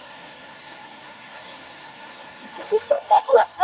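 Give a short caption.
Steady rush of running water in a shallow rocky pool.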